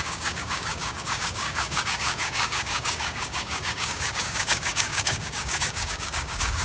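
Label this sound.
paintbrush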